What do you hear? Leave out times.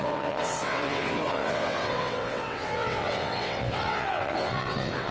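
A basketball being dribbled and bounced on a hardwood gym floor during play, amid the voices of players and spectators in a large, echoing gym.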